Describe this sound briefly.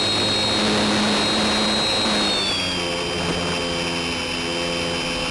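Onboard sound of an RC model plane in flight: its motor and propeller droning steadily from under the wing, the pitch stepping up and down several times as the throttle changes, over rushing air noise.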